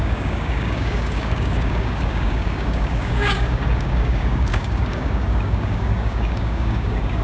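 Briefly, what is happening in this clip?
City street ambience.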